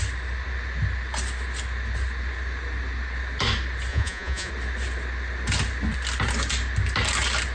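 Scattered light taps and clicks of a knife cutting through a block of butter onto a granite countertop, with pieces set into a ceramic mug. One sharper knock comes about three and a half seconds in, and a quick run of taps near the end, over a steady low hum.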